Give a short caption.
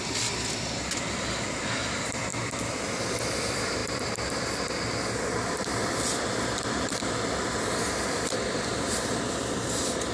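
Steady road noise heard inside a moving car: the low rumble of engine and tyres on a wet road.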